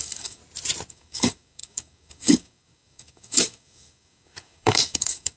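A hand poking, squeezing and pulling a large mass of slime: short, irregular squishy pops. The loudest comes about three seconds in, and a quick run of them follows near the end.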